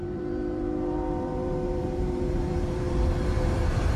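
A sustained chord of the background score: several steady tones held together for almost four seconds, with one higher tone entering about a second in, cutting off just before the next line.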